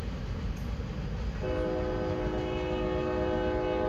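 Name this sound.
train horn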